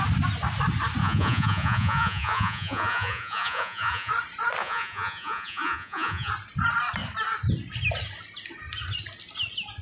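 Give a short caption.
Chickens clucking in two long runs of quick, short repeated calls, with scattered soft knocks and rustles in between.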